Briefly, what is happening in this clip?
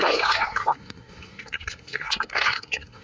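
A hand stirring a bucketful of small wet shellfish, the shells rattling and sloshing against each other and the water in three bursts.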